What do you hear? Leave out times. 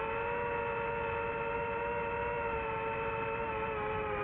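DJI FPV drone's motors and propellers whining steadily in flight.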